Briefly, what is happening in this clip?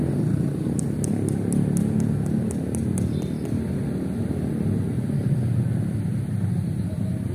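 Steady low outdoor rumble of background noise, unevenly rising and falling.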